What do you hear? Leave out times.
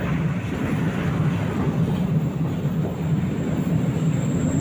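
Diesel-hauled freight train passing close by.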